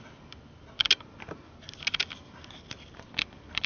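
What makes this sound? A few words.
clicks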